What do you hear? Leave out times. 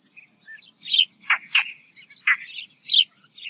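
Small bird chirping and tweeting: a rapid, irregular run of short high chirps and quick downward-sweeping whistles.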